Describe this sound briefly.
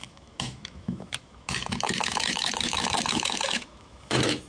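Sharp utility-knife blade scraped and tapped against a smartphone's glass screen in a scratch test: scattered short scratches and clicks.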